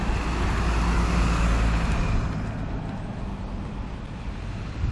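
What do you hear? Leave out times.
A car passing on the road close by.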